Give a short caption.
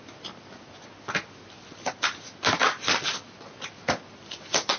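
Tarot cards being shuffled by hand.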